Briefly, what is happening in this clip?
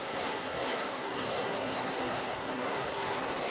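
Freight cars rolling past on the rails: a steady rushing of wheels on track that swells and eases, with a few sharp wheel clacks.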